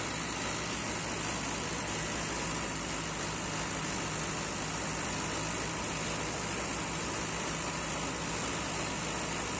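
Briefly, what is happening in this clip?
Mahindra Novo tractor's diesel engine running steadily while its mounted harvester's reel and cutter bar work through dry crop, a loud, even machine sound with no changes.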